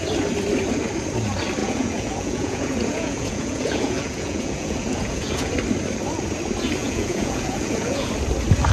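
Hot spring water trickling and flowing steadily over small cascades into the thermal pools, with faint voices mixed in.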